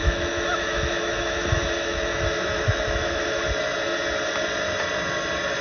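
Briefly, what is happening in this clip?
A steady mechanical hum made of several steady tones.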